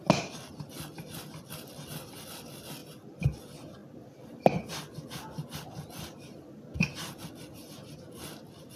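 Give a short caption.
Wooden rolling pin rolling out bread dough on a countertop: a steady rubbing, broken by a few sharp knocks of the pin against the counter.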